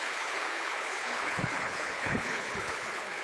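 Congregation applauding steadily, with a few brief voices mixed in about halfway through.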